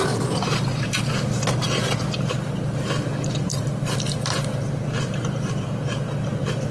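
Close-up eating of a grilled chicken salad: chewing and crunching, with short scattered clicks and scrapes of a plastic fork in a plastic takeout container, the sharpest click about a second in, over a steady low hum.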